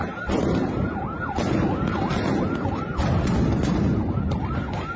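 A siren yelping quickly, its pitch swinging up and down about twice a second, over a loud din, with several sharp bangs.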